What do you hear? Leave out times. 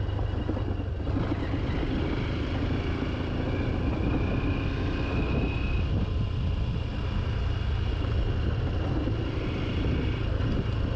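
Honda XR150L's single-cylinder four-stroke engine running steadily while the motorcycle is ridden.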